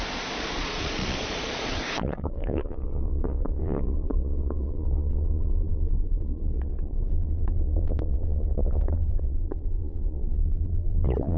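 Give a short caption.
Waterfall, a steady full rushing of falling water.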